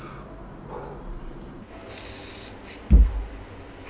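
A short hiss of air drawn through a Voopoo Vinci X pod vape with its airflow wide open, then a hard exhale of vapour that blows onto the microphone as a loud low gust about three seconds in.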